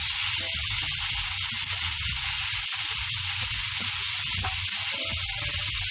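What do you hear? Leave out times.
Chicken strips sizzling steadily in hot oil in a frying pan as they brown.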